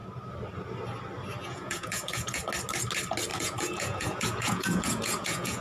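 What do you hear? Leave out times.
Raw eggs being beaten with a metal utensil in a stainless-steel bowl.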